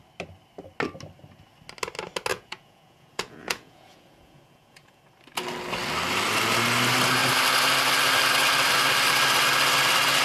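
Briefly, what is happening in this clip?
A few scattered clicks and knocks.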